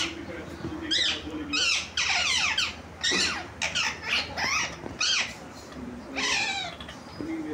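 A parrot calling over and over: a dozen or so short, harsh screeches, each falling quickly in pitch.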